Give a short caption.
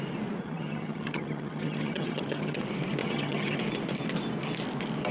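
Baitcasting reel being cranked to reel in the line, with faint, irregular small clicks over a steady outdoor hiss.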